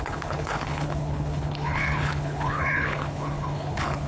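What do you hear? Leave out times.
Riverbank evening ambience.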